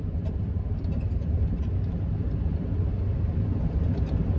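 Steady low rumble of engine and road noise inside a work truck's cab while driving.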